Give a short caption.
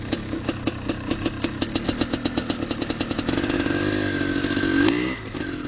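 1986 Husqvarna 400 two-stroke motocross engine idling with a steady, even firing beat.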